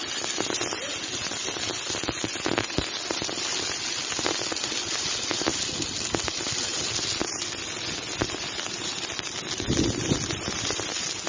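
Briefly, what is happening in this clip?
Dry Christmas tree burning: the needles and twigs crackle and hiss steadily, a dense patter like rain. A few low rumbling gusts swell in.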